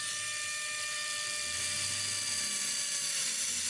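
Black+Decker cordless drill running steadily as it bores into a plywood board, a constant motor whine that dips slightly in pitch just after the start as the bit bites in.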